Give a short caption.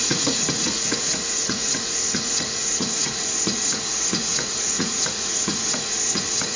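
Stuart model beam engine running on compressed air, with a rapid, regular knocking on every stroke over a steady high hiss of exhausting air. The knocking is there because the valve timing has not been set yet.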